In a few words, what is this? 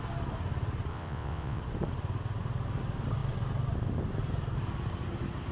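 motorcycle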